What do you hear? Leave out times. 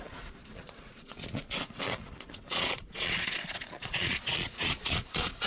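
Velcro strips being pulled apart along a camper trailer's canvas door.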